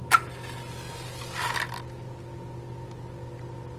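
A sharp click, then about a second and a half later a short rasp as a wooden match is struck and flares, over a steady low hum.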